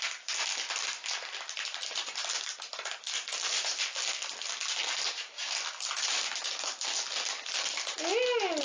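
Plastic snack wrapper crinkling and crackling as it is squeezed and torn open by hand, with a short voiced sound near the end.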